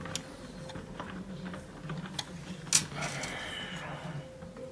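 Small clicks and handling sounds from working on plastic model parts with small tools, with one sharper click about two and a half seconds in followed by a brief rustle, over a low steady hum.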